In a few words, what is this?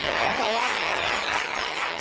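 audience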